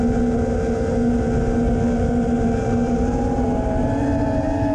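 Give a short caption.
FPV quadcopter's motors and propellers whining, heard close up from the onboard camera.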